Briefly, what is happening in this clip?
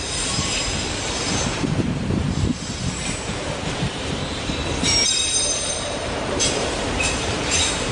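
Autorack freight cars rolling past with a steady low rumble, their steel wheels squealing in high, ringing tones several times.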